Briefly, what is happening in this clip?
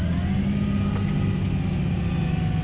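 John Deere tractor engine heard from inside the cab, pulling a seed drill.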